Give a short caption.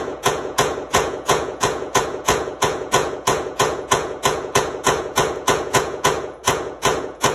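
Glock 19 9mm pistol fired from a 33-round magazine: about thirty gunshots, each ringing briefly off the indoor range. Four spaced shots open the string.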